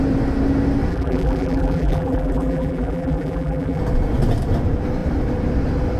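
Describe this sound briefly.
Scania K280UD bus's Scania DC9 five-cylinder diesel heard from inside the passenger cabin, working hard under full throttle on an uphill climb. The engine note wavers and glides slowly.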